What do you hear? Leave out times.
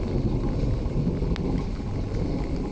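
Outdoor ambience on a rainy walk.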